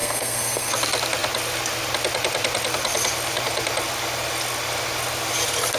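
Quick small clicks in short runs, several a second, with a sharper knock near the end.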